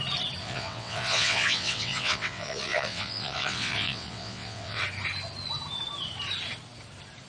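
Water sloshing and splashing in a plastic bucket as a plastic bowl is dipped in, scooped and poured back, in irregular splashes that die down near the end.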